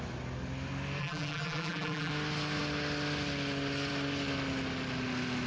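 Powered paraglider's engine and propeller droning steadily overhead, its pitch easing slightly lower in the second half as it comes in to land.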